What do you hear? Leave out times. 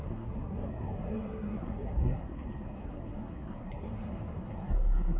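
Scania truck driving along: steady diesel engine drone with road and tyre noise, heard from inside the cab.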